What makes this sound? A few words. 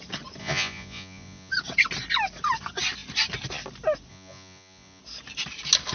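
dog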